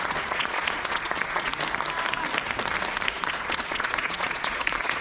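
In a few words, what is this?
audience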